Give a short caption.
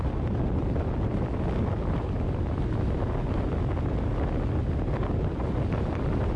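Steady road and wind noise of a car driving, strongest in the low end, with no change in level.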